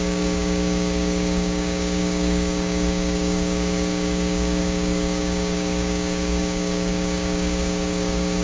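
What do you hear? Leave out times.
Steady electrical mains hum with a buzzy edge and a faint hiss, unchanging throughout, coming through the sound system's audio feed.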